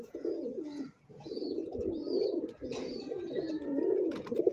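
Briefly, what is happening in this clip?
A flock of domestic pigeons cooing together in a continuous low murmur.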